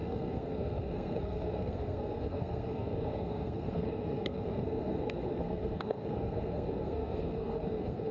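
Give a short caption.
Steady wind rush and road rumble on a camera mounted to a road bike's handlebars while riding at speed, with scattered faint ticks.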